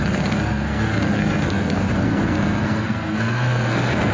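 Engine of a modified Toyota Land Cruiser off-road truck running under load as it crawls over scrapped cars, its rear tyre spinning. The engine note wavers up and down, then settles to a steadier, lower note about three and a half seconds in.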